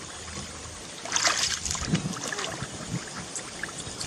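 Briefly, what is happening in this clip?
Hands and legs working through shallow muddy water: irregular sloshing, small splashes and trickles.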